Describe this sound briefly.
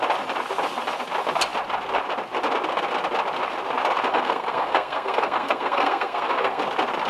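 Heavy rain falling on a Volkswagen Beetle's metal roof, heard from inside the car: a steady white noise made of dense drops, with many small ticks.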